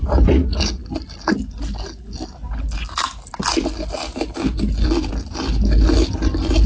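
Close-miked eating sounds: wet chewing of hand-fed mouthfuls of rice and soy-sauce boneless chicken feet, with a few sharper crunchy bites about two and a half to three and a half seconds in.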